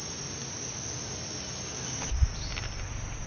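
Steady high-pitched insect chorus droning without a break, with a short knock a little over two seconds in.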